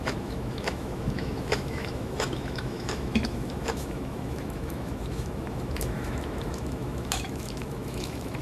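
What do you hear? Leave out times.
Close-miked eating of a sub sandwich: biting into the soft roll and chewing.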